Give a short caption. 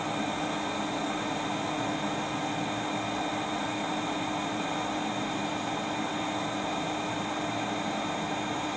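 Hot air rework station blowing air steadily while reflowing solder joints on a circuit board.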